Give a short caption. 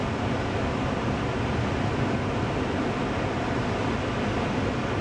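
Water discharging from a dam's open spillway gates and pouring down the concrete spillway face, a steady heavy rush of falling water.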